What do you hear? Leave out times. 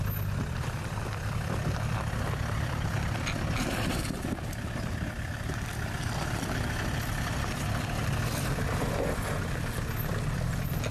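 Toyota 4x4 trucks crawling a rocky trail: engines running at low revs with tyres scraping and clattering over rock.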